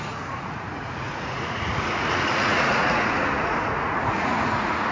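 Road traffic: a vehicle passing, a rushing noise that swells to a peak about two and a half seconds in and then eases off.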